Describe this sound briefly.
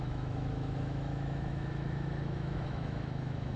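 Royal Enfield Meteor 350's single-cylinder engine running steadily while riding, heard from on the bike over a constant rush of noise.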